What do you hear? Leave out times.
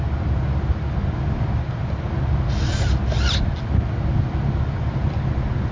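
Snap-on cordless power tool run in three short bursts, its motor whining up and winding down each time, as it tightens a nut on the fuse box terminal.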